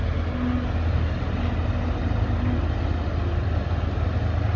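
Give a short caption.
Heavy diesel machinery running steadily with a low engine drone.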